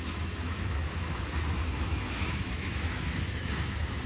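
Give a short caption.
Loaded tank cars of a freight oil train rolling past: a steady rumble of steel wheels on rail.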